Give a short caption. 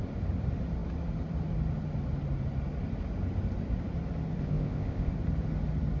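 Car interior noise while driving: steady road and engine rumble with a low engine hum that rises and falls in pitch as the speed changes.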